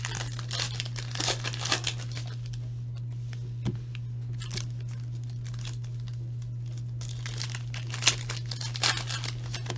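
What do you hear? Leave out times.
Trading card pack wrappers being torn open and crinkled by hand, in irregular short bursts of crackling, over a steady low hum.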